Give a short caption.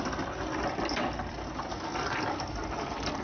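Chain-driven wheelchair motors of a home-built electric mower chassis running as it drives: a steady whir with a loud clatter of drive chains.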